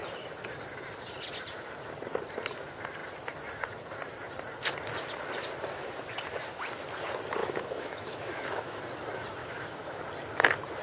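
Steady high insect drone, typical of crickets, over faint outdoor ambience, with scattered light clicks of duck eggs knocking together as they are picked up and set into a plastic bowl; a sharper click comes about four and a half seconds in and another near the end.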